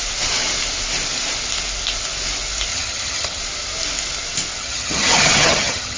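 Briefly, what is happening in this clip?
Sliced garlic sizzling in hot olive oil in a clay pot over a strong flame: a steady hiss with scattered crackles, and a few louder bursts of noise.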